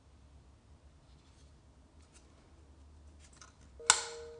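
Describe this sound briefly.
QSP 149 Swordfish folding knife flipped open.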